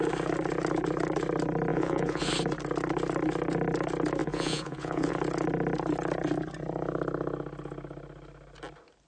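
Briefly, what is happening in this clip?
Soprano saxophone fitted with plastic tube extensions, played in an extreme low range.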